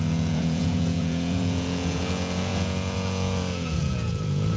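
Motorcycle engine held at high, steady revs during a burnout, the revs dipping and climbing back about four seconds in.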